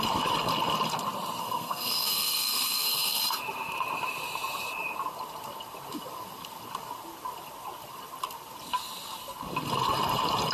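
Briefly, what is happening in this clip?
A scuba diver breathing through an open-circuit regulator.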